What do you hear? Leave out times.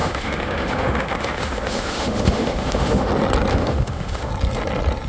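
Oxy-fuel brazing torch flame hissing steadily on a copper refrigerant line joint as it is heated for brazing, with a few sharp clicks.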